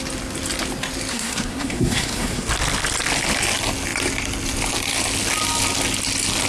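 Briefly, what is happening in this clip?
Cats batting at a plastic cat toy with a feather lure: irregular light taps, clicks and rustling of paws, feathers and carpet, over a faint steady hum.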